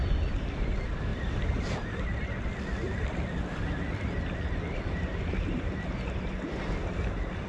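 Steady outdoor wash of wind on the microphone and river water, with a faint thin high tone wavering through the middle.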